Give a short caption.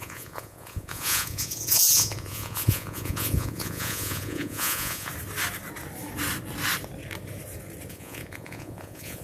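A sheet of calendar paper being folded and creased by hand: soft rustling and sliding of the paper with scattered crackles.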